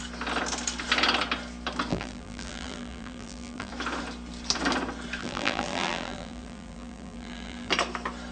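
Metal lathe turned by hand at its belt pulley and chuck, power off, starting a 12-24 tap into a drilled hole in hot-rolled steel: short bouts of mechanical rubbing and clicking from the spindle, belt and cutting tap, dying down to a few single clicks in the second half. A faint steady hum lies underneath.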